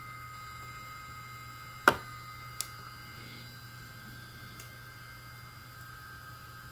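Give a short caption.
Malectrics Arduino spot welder firing weld pulses through hand-held probes onto strip on battery cells.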